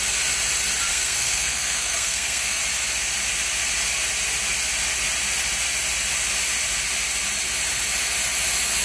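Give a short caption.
Profile grinding machine grinding a steel moulding cutter under flowing coolant.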